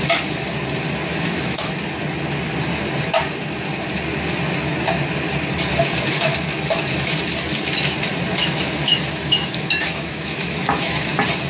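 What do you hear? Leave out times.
Metal slotted spatula scraping and clinking against a stainless steel wok in irregular strokes while onion and shrimp sizzle as they are stir-fried.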